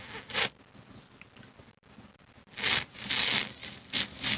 Nearly finished toothpaste recorded with the V8 Sound Card.
OWI, paste, tooth